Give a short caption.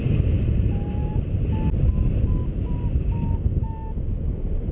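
Wind rushing over the microphone in flight under a paraglider.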